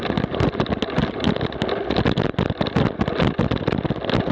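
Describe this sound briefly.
Cyclocross bike ridden fast over bumpy dirt and grass: a continuous rattle and jolting of the bike, with tyre noise and wind on the microphone.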